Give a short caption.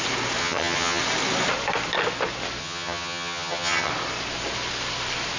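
Kimchi stew and soybean-paste stew boiling hard in hot earthenware pots, a steady sizzling bubble, with a low hum under it. A few sharp clinks come as the metal pot tongs grip the pots and set them down.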